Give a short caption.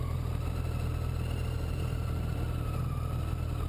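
Snowmobile engine under load on a steep snow climb, heard from the rider's seat.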